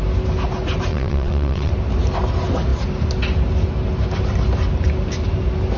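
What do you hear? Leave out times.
Steady low rumble with a faint constant hum, with a few soft knocks and taps as a leather shoe is turned over and set down on a table.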